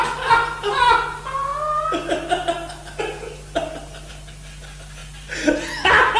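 Men laughing in repeated bursts, fading out about three and a half seconds in, then one more strong burst of laughter near the end.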